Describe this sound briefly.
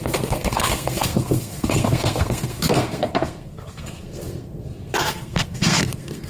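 A knife slitting the tape on a cardboard mailer box, with irregular scrapes, crinkling and knocks as the cardboard and packaging are handled.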